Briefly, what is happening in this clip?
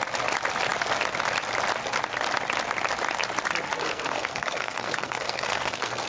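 Large audience applauding, many hands clapping densely and steadily.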